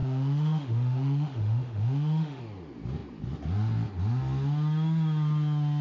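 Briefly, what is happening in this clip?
Two-stroke chainsaw being revved over and over.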